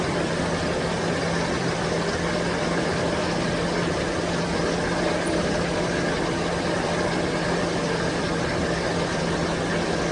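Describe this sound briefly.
Bass boat's outboard motor running steadily at speed with a constant drone, over the rush of water off the planing hull.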